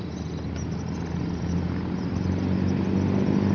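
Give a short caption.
Road traffic.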